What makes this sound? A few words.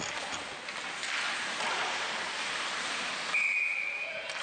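whistle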